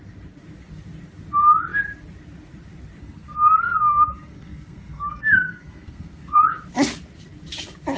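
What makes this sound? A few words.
whistling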